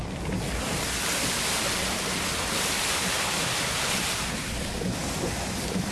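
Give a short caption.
Car driving through a flooded street in heavy rain: water sprays and sloshes against the car's side, with wind buffeting the microphone. A low rumble comes first.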